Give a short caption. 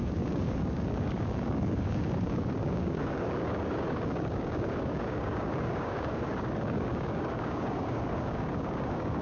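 Offshore performance powerboats running at speed: a loud, steady engine drone mixed with rushing water and wind.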